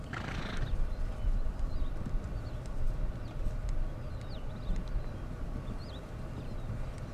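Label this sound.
zebra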